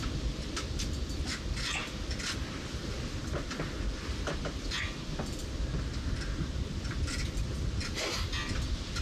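Scattered light clicks and short rustles at an irregular pace, one louder rustle about eight seconds in, over a low steady rumble.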